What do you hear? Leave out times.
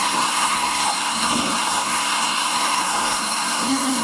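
CNC router spindle running steadily with a high whine while its engraving cutter works into a brass ring.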